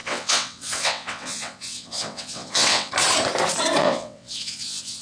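A pen scratching and tapping on paper in short, irregular strokes, the busiest stretch a little under a second long from about three seconds in, over a faint steady hum.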